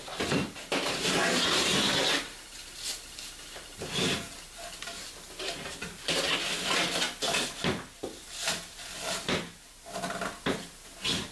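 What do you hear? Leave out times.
Handling noise of an air rifle and its fabric sling being moved and fitted on a tabletop: irregular knocks, thuds and rubbing.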